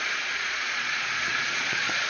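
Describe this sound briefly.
Electric drivetrain of a 3D-printed 1/10-scale RC Mini chassis running as the car drives on tile: a steady whirring hiss of motor and printed gears. It drops out briefly several times as the throttle is let off.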